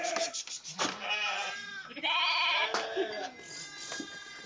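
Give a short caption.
A flock of sheep bleating, about four loud, quavering calls one after another.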